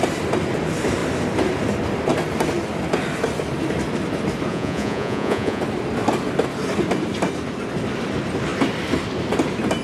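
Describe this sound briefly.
Freight train cars rolling past, the steel wheels clacking over rail joints in a steady run of clicks over a continuous rumble.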